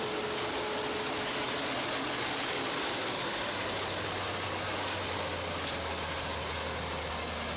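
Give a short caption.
Case IH 2166 combine harvester running under load while harvesting corn: a steady engine and threshing-machinery noise.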